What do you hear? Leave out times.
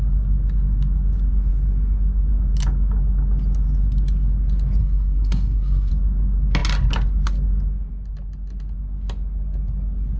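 Scattered small clicks and taps of tools and parts being handled while a MacBook Pro is taken apart, over a steady low hum.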